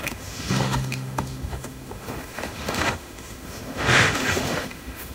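Samoyed puppy gnawing on a raw peeled carrot: irregular chewing and crunching, loudest about three and a half seconds in.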